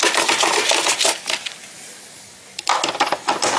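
Ratchet with an 8 mm socket clicking rapidly as the plastic air filter cover screws are driven back in. The clicks stop about one and a half seconds in, pause for about a second, then resume near the end.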